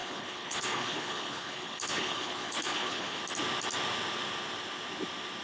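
Computer mouse button clicking about six times, each click a quick press-and-release double tick, over a faint steady hiss and hum.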